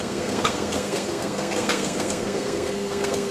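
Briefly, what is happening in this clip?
Assembly machines on a semiconductor factory floor running.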